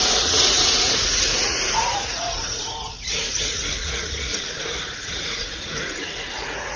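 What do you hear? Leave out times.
RC drift car driving off and sliding its tyres across asphalt.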